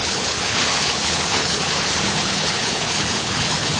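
Steady rain, an even hiss with no breaks.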